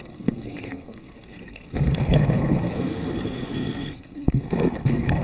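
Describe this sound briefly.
Underwater breathing of a scuba diver.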